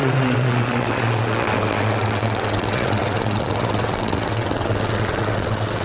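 A formation of single-engine turboprop aerobatic aircraft flying past overhead: the propeller drone falls in pitch as they pass in the first second, then settles into a steady low drone with a broad rushing noise.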